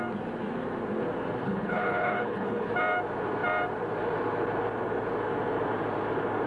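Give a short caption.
Steady engine and road noise of a moving motor vehicle, with a car horn honking.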